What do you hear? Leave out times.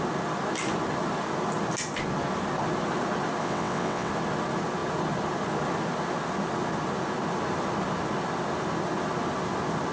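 Steady mechanical hum in a small room.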